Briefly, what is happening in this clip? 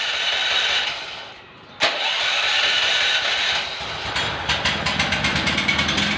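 RATO 3.5 kVA petrol generator being electric-started.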